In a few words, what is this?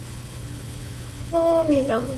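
human voice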